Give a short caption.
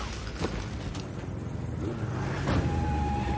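Rapid rifle gunfire.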